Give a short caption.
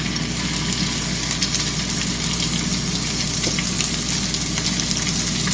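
Thin northern pikeminnow fillets frying in butter and olive oil in a hot pan: a steady sizzle with small crackles and pops, growing a little louder as more fillets go in.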